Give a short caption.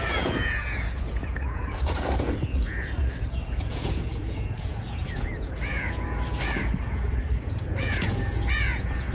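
Birds calling in quick series of short, arched, harsh calls.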